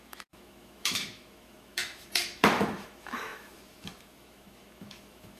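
Juggling sticks knocking against each other and clattering onto a hardwood floor as they are fumbled: a string of sharp knocks, the loudest about two and a half seconds in.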